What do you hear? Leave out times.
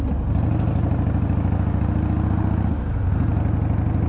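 Harley-Davidson V-twin motorcycle engine and exhaust running steadily under way, heard from the rider's seat.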